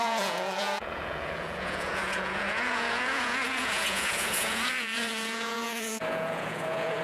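World Rally Car turbocharged four-cylinder engines revving hard through corners, the pitch climbing and dropping with throttle and gear changes. Three short passes are cut together, the engine note changing abruptly about a second in and again about six seconds in; the first is a Toyota Yaris WRC.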